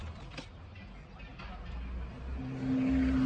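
Low rumble with a steady low-pitched hum that comes in about two and a half seconds in, becomes the loudest sound, and cuts off abruptly.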